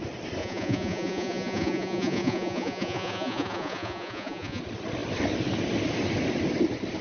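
Sea surf breaking and churning in the shallows at the mouth of a rain-swollen river, rising and falling as waves come in, with wind on the microphone.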